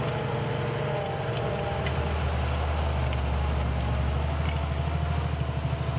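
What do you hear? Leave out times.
Fendt 1050 Vario tractor's big six-cylinder diesel running steadily under load while pulling a disc harrow through the field.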